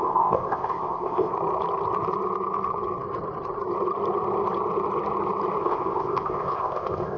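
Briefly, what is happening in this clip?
Boat engine and propeller noise heard underwater: a loud, steady drone with a constant hum.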